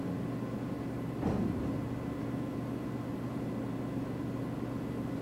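Steady low mechanical hum of the room, with a faint steady whine above it and one short brief sound a little under one and a half seconds in.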